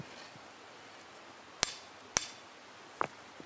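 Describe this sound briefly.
Hot iron being hand-forged on a stone anvil with a stone hammer.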